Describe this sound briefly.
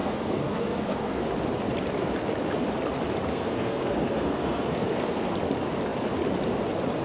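Shallow river running over rocks: a steady rush of flowing water, with faint small splashes ticking now and then.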